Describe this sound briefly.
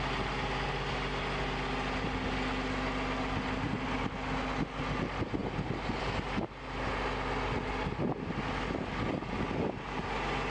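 John Deere 672A motor grader's diesel engine idling steadily.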